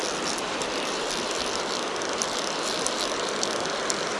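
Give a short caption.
Steady rush of river water flowing over a shallow, rocky riffle, heard close to the surface, with a few faint ticks.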